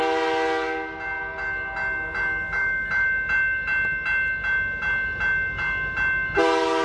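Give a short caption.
Canadian Pacific diesel freight locomotive's multi-chime air horn sounding the grade-crossing signal: long, long, short, long.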